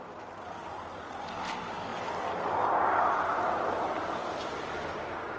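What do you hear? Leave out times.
Turbofan jet engines of taxiing airliners, the Antonov An-225 and Lufthansa jets passing close by, giving a steady rumble and hiss.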